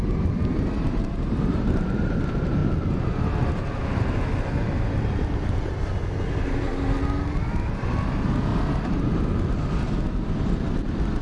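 Yamaha FZ1 inline-four motorcycle engine running while riding, with a steady low rumble and its pitch rising and falling gently.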